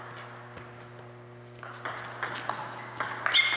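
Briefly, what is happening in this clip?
Table tennis ball clicking sharply off paddles and the table in quick rally exchanges, each hit ringing briefly in a hard-walled hall.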